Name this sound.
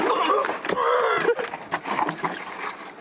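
voice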